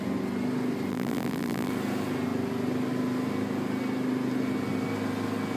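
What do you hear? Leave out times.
Land Rover Defender 130's diesel engine running steadily with a constant drone.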